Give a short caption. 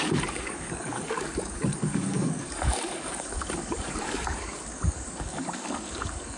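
Kayak paddles dipping and splashing in river water, with strokes at irregular intervals and a few louder splashes.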